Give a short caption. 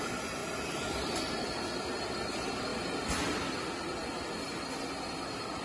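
Toilet paper converting and packing line machinery running with a steady mechanical din.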